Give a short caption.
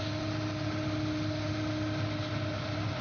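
Kobelco SK75 excavator's diesel engine running steadily at working revs as the machine digs and swings, a constant hum with an even tone over it.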